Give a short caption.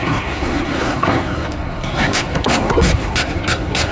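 A socket ratchet clicking in a quick run as the alternator mounting bolts are backed out, followed later by a few scattered clicks and knocks of the tool on the bracket.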